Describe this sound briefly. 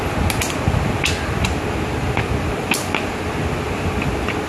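Pages of a paper notes booklet being turned and handled by hand: irregular sharp paper clicks and rustles over a steady background hiss.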